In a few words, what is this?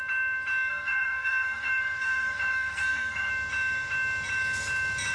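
crossing bell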